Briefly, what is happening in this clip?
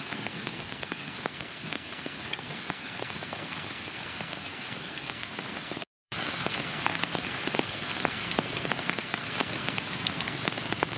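Steady rain falling on the ground and leaves, an even hiss packed with small drop hits.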